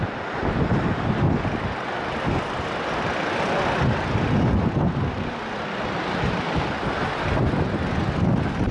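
Wind rushing over the microphone of a camera riding along a rocky dirt trail on a mountain bike, with uneven low thumps from the bumps and tyres on loose ground.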